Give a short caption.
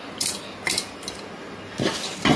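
A spoon clinking and scraping against a stainless-steel mixer-grinder jar as fried masala ingredients are tipped in from the pan: a handful of separate short clinks and scrapes.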